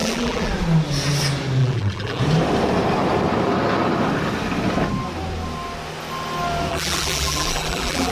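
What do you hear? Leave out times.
Rear-loading McNeilus garbage truck idling.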